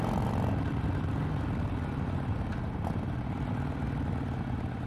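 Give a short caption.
2007 Harley-Davidson Sportster XL883R's air-cooled V-twin through a Vance & Hines exhaust, pulling up through the gears.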